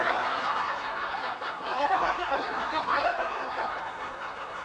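Studio audience laughter (a sitcom laugh track), breaking out suddenly and carrying on, easing a little over the last second or so.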